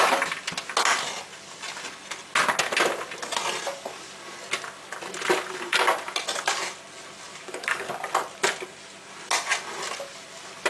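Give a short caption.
Utensil scraping and knocking against a cooking pot as raw stew ingredients are spooned out into a baking tray.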